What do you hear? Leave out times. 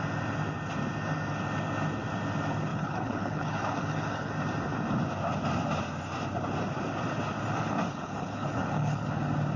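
Morbark 4600XL Track Cat horizontal grinder running steadily under load as it grinds wood, driven by its 1050 hp Caterpillar C27 diesel engine. Several sharp knocks come through the steady drone.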